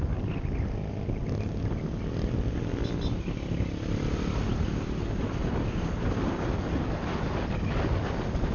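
Wind rushing over the microphone on a moving vehicle, with steady engine and road noise underneath.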